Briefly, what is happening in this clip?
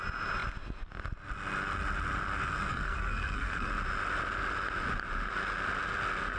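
Helicopter engine and rotors heard from inside the open cabin: a loud, steady rushing drone.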